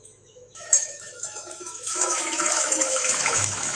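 Water pouring from a stainless steel jug into a stainless steel saucepan, beginning about two seconds in and running steadily. A brief knock comes about a second in, before the pour.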